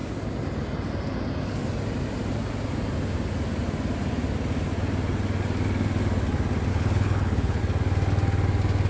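Four-wheel ATV engine running as the quad drives across the sand, a steady low hum that grows louder as it comes up close.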